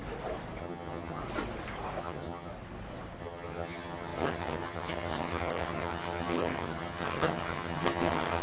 永安漁港, Taoyuan City - Slip block and Waves
In the fishing port, Slip block, Waves, Zoom H2n MS+XY